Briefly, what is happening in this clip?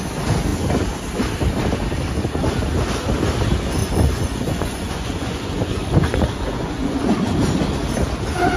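Steam-hauled passenger train running on the rails, heard from onboard: a steady rumble of wheels on track.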